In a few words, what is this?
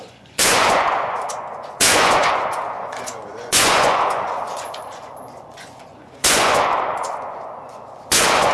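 revolver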